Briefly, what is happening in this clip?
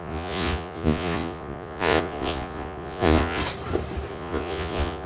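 Cardboard box being handled and opened by hand: flaps pulled open, with cardboard scraping and a string of knocks.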